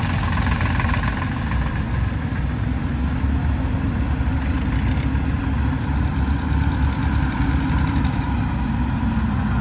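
Vintage tractor engine idling steadily, a low, even rumble.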